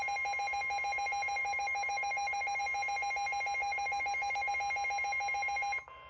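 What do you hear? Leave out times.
Midland NOAA weather radio sounding its warning alert: a loud, rapid two-tone warbling beep over a steady 1050 Hz Warning Alarm Tone, signalling a severe thunderstorm warning.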